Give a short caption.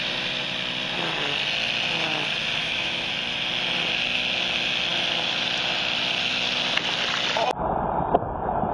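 A steady engine-like hum with a high hiss.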